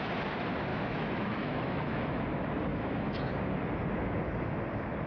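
Formation of military aircraft flying over, a loud steady engine noise that swells slightly and then eases near the end.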